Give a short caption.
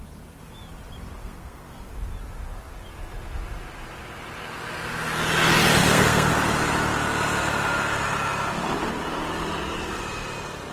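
A road vehicle, most likely a car, drives past.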